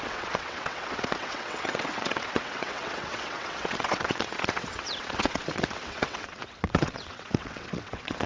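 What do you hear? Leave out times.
Heavy rain falling on a silnylon camping tarp and a wet wooden deck: a dense steady hiss with many close, sharp drop hits.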